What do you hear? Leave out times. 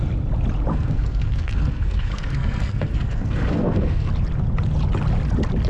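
Wind buffeting the microphone on a kayak, a steady low rumble.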